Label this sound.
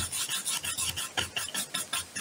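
paintbrush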